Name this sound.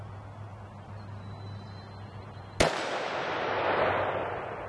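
rifle shot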